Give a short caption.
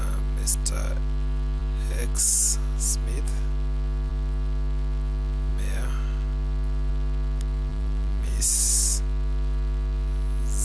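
Steady electrical mains hum, low and constant, with a few short, irregularly spaced clicks and hisses over it.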